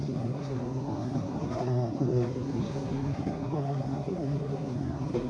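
Multivac R230 thermoforming packaging machine running, a steady low mechanical hum with scattered light clicks and clatter.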